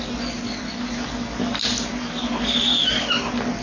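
Marker on a whiteboard: a sharp tap of the tip just under two seconds in, then a faint squeak as a line is drawn.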